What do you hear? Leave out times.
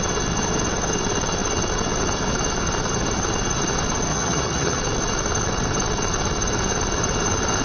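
Helicopter engines and rotors running steadily: a dense, unbroken low rotor noise with several steady high whining tones over it.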